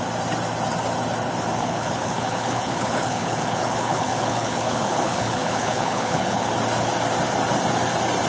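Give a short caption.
Tractor-mounted sugarcane harvester working through standing cane.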